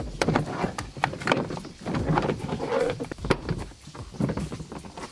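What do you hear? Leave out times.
Moulded plastic rear quarter trim panel of a Toyota Land Cruiser 200 Series being handled and pushed back into place, giving irregular knocks, clicks and scuffs of hard plastic.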